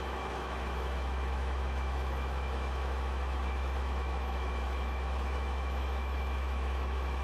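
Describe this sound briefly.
Heavy diesel paving machinery running steadily: an Aztec SB-2500 material transfer vehicle feeding a CAT 1055D asphalt paver as it lays base mix, a steady engine hum with several steady mechanical tones.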